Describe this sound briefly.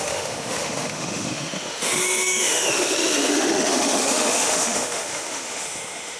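Whine of radio-controlled model jets' electric ducted fans at power.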